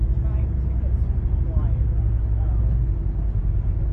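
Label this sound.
engine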